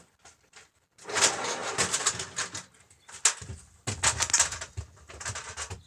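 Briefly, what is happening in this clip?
Tools and gear being unloaded from a pickup truck bed and carried in: scattered knocks and clicks.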